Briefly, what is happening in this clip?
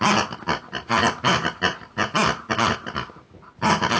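Rapid pig-like oinking and grunting, the voice of the toy pigs.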